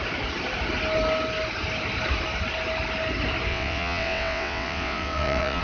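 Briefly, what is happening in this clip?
Steady roar of a muddy flash-flood waterfall pounding down a cliff into clouds of spray. A faint, thin, steady whistle-like tone comes and goes behind it.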